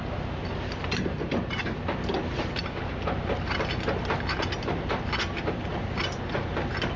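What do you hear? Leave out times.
Semi-trailer landing gear being cranked by hand: a long run of irregular clicks and clunks from the crank handle and gear.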